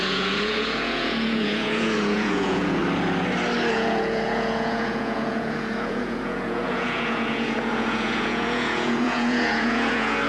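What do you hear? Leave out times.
Racing saloon car engines running hard on a dirt track, their pitch rising and falling as the cars lap.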